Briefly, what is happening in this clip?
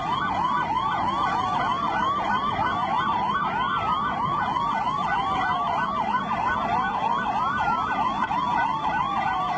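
Several emergency-vehicle sirens sounding at once.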